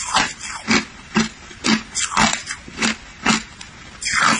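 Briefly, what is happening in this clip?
Crushed ice being crunched between the teeth.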